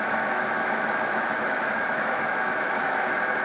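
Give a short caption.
Milling machine cutting a brake caliper mount with a large end mill. The spindle drive runs with a steady drone and several steady whining tones, without a break.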